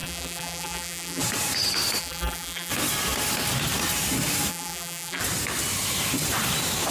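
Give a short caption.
Outdoor ambience: a steady hiss with scattered small clicks and a few short, high chirps.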